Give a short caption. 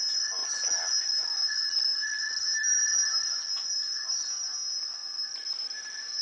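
Acoustic feedback between the iPod touch's speaker, which plays the GoPro's live audio, and the GoPro's microphone: a loud, steady, high-pitched whistle on two pitches.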